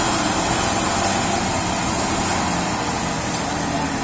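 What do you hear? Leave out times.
Heavy diesel vehicle engines running steadily on a ferry deck: a low engine hum under a broad rumble that slowly gets quieter.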